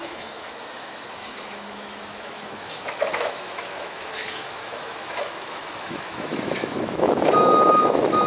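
Reversing alarm of a Bendi B40 electric articulated forklift sounding near the end: about three even, single-pitched beeps, each a little over half a second long. The beeps come over a loud rushing noise from the moving truck that swells just before them.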